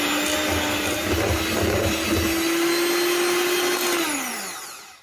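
Maxima electric hand mixer running on its highest speed, its beaters whisking eggs and sugar into a thick foam in a stainless steel bowl with a steady motor whine. A little after three and a half seconds in it is switched off, and the whine falls in pitch and fades as the motor spins down.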